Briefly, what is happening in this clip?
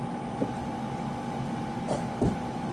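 Scattered knocks and thumps from a knee hockey stick and ball in play.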